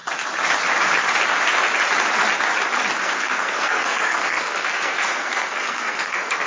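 An audience applauding, starting suddenly and keeping up a steady clapping throughout.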